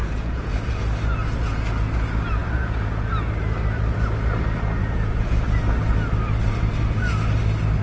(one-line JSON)
{"title": "World Listening Day at Portland Castle, Dorset, UK - Portland Castle, World Listening Day", "date": "2012-07-18 10:00:00", "description": "Portland Castle on World Listening Day", "latitude": "50.57", "longitude": "-2.45", "altitude": "2", "timezone": "Europe/London"}